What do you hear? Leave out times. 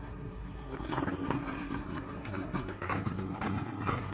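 Fireworks going off in dense salvos: a continuous rapid crackle of many small bangs.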